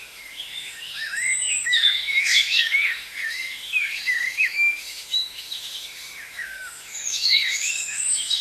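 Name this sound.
bird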